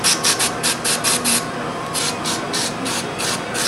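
Aerosol carburetor cleaner sprayed through its straw in quick short squirts, about four hisses a second with a brief pause midway. It is being shot into the jets and passages of a motorcycle's four-carburetor bank to clear them.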